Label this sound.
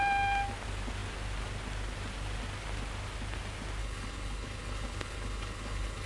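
tone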